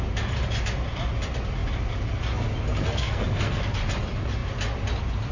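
Vehicle engine running with a steady low rumble, with scattered light clicks and rattles from the metal feeding cage.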